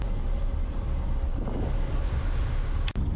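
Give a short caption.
Low, steady rumble of a moving car heard from inside the cabin: road and engine noise.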